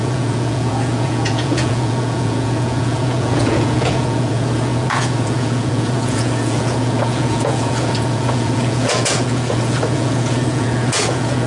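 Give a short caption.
Chicken thighs being stirred in a plastic mixing bowl to coat them in green enchilada sauce: scattered light knocks and clicks over a steady low hum.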